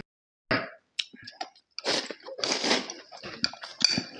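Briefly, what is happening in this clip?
A man eating noodles: short chewing and smacking mouth sounds.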